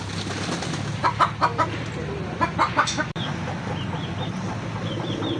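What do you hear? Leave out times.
Chickens in a yard.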